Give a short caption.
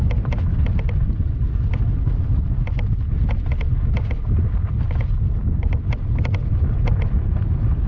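Wind buffeting the microphone with a loud, steady low rumble while riding an electric unicycle down a rough dirt trail. Frequent clicks and rattles from the ride over ruts and stones run through it.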